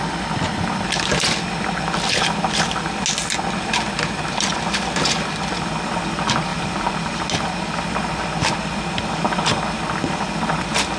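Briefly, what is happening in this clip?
Kitchen food-prep sounds over a steady low hum. First a cardboard pasta box and its paper inner bag are opened with rustling and crinkling.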